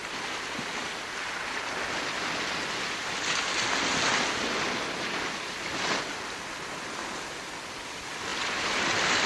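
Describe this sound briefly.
Steady rushing noise like ocean surf, fading in from quiet and swelling louder.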